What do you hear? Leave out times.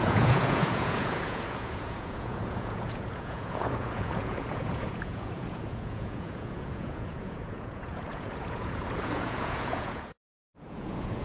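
Ocean surf washing up on a sandy beach, with wind on the microphone.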